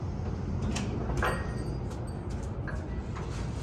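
Dover Impulse hydraulic elevator arriving at the landing: a steady low hum with a few sharp clicks from the car and door equipment just before the doors open.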